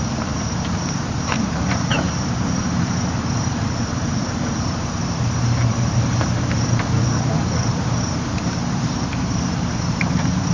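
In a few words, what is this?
cricket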